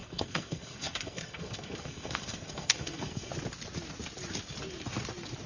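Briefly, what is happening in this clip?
Hooves of a line of grey Brahman bulls walking on brick paving, many overlapping irregular clopping steps.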